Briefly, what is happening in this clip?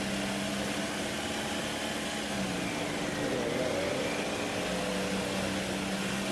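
Car engine held at a fast idle of about 2,000 rpm with its mass airflow sensor unplugged, running in the computer's default fuel mode.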